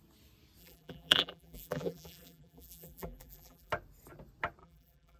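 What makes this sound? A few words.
tire valve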